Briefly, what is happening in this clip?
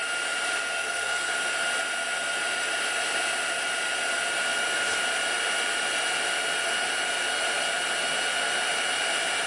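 Embossing heat tool running steadily: a loud blowing rush with a steady high whine from its fan motor, melting embossing powder on a stamped paper sentiment.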